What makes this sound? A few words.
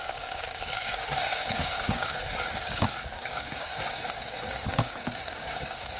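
frying onion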